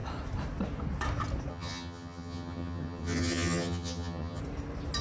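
A few light clicks and clinks of tableware on a table, with a short rushing noise about three seconds in.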